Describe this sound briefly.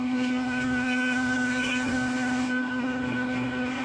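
A workshop machine running steadily, a constant low hum with a thin high whine over it, unchanging throughout. Small clicks and rustles of wooden parts being handled sound over it now and then.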